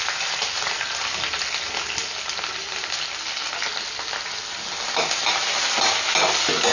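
Sliced onions sizzling in hot groundnut oil in a stainless steel kadai, a steady high hiss, with a slotted metal spoon scraping and clicking against the pan as they are stirred, most in the last couple of seconds. The sound cuts out abruptly near the end.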